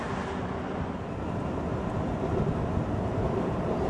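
Washington Metro train approaching on elevated track: a steady rushing noise mixed with wind on the microphone, with a faint steady tone from the train coming in near the end.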